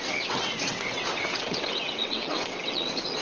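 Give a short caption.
Horse's hoofbeats as it is ridden through woodland, a few scattered knocks, with birds chirping.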